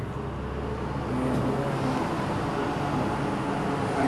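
Low rumble of a motor vehicle running, easing off about two seconds in.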